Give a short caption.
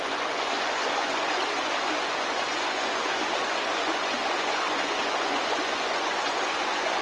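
Shallow creek water running steadily over rocks in a riffle.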